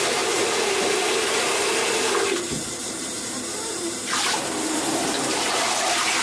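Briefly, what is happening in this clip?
Water running from a handheld shower head into a bathtub, a steady spray that grows louder and softer by turns as the spray shifts.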